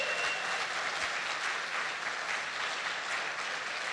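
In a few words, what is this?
applause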